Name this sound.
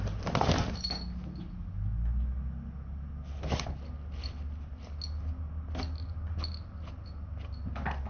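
cat tent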